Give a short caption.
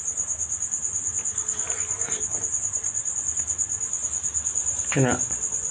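Crickets chirping: a steady, fast-pulsing high trill.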